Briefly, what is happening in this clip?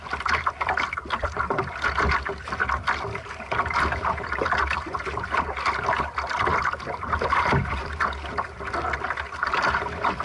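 Water sloshing and splashing against the hull of a small sailing dinghy under way, a steady unbroken wash.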